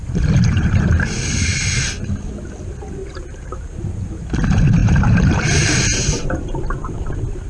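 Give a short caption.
Scuba diver breathing underwater through a regulator.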